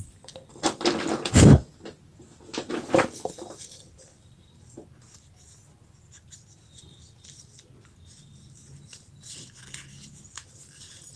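Paper rustling and crinkling as a folded newspaper-and-notebook-paper wallet is handled, with a loud thump near the middle of the second second and softer crackling as its flap is lifted near the end.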